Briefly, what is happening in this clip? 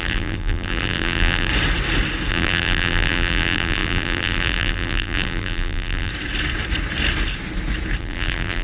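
BMW R1200GS Adventure's flat-twin engine running under way on a dirt track, mixed with wind rushing over the microphone.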